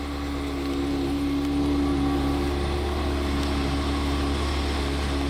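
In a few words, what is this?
car engine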